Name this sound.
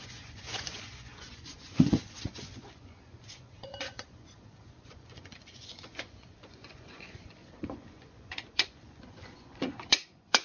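hammer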